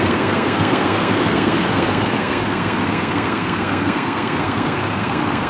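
A small stream's water rushing steadily over a rock ledge into a shallow pool.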